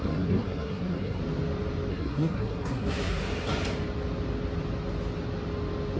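Cabin noise inside a New Flyer XE40 electric bus under way: low rumble and road noise with a steady whine underneath. A hiss lasting about a second comes roughly two and a half seconds in.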